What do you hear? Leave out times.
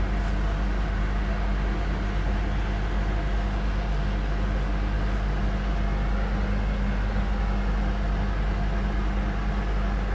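Steady low hum with an even hiss over it, unchanging: electrical or room background noise.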